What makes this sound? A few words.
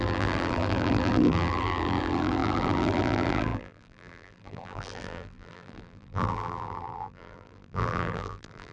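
motorcycle engine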